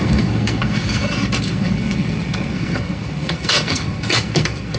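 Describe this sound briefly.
Pen and paper handling on a craft table.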